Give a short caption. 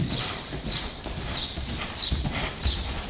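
Gypsy Vanner horse's hoofbeats on soft sand arena footing.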